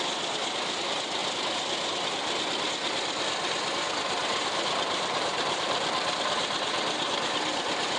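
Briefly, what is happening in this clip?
Old tractor engine running steadily under load, pulling an International 990 haybine that is cutting hay. The mower-conditioner's header mechanism rattles along with the engine, heard from the operator station.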